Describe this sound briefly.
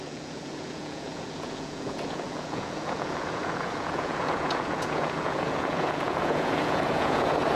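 A vehicle driving.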